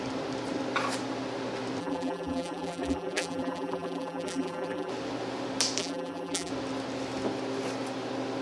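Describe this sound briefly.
A hand tool tapping and clicking on the small metal hinge of an antique Singer treadle sewing machine cabinet panel as the panel is unhinged. A few scattered clicks come first.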